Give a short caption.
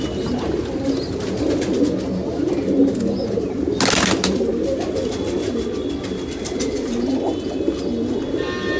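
A flock of white domestic pigeons cooing continuously, many voices overlapping into a steady low warble. A few sharp claps cut through it.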